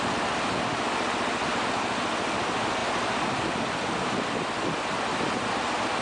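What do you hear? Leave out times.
Loud, steady rush of river water running over rocks.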